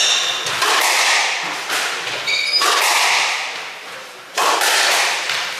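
Squash ball knocking off rackets and the court walls in a rally, sharp knocks about once a second with a long hall echo and a pause around three and a half seconds in. Two short squeaks of court shoes on the wooden floor, about half a second and two and a half seconds in.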